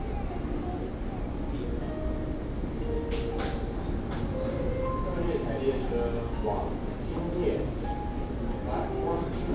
公館站, Taipei City - walk into the MRT station
Traffic Sound, walk into the MRT station
Da’an District, Taipei City, Taiwan, 4 March 2016, 18:11